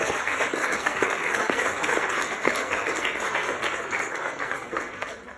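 Congregation applauding, a dense patter of many people clapping that dies away near the end.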